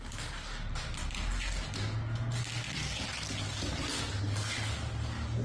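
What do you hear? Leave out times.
Irregular rustling, light clicks and taps of Bengal kittens batting small toys about on a hard tiled floor, over a low steady hum.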